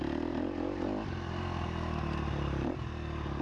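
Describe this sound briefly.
Enduro dirt bike engine heard from on board while racing over a dirt track, its note rising and falling over and over as the throttle is worked.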